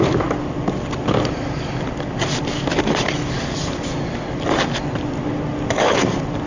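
Cardboard shipping boxes handled and opened by hand: scattered rustles, scrapes and light knocks of cardboard on a wooden bench, with a few louder scrapes and knocks near the end as the box flaps are pulled open. A faint steady hum runs underneath.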